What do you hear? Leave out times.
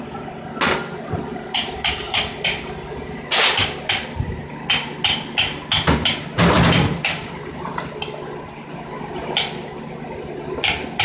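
Metal hand tools and small nuts clicking and tapping against the aluminium housing of an LPG kit reducer (vaporizer) as it is worked on with a spanner.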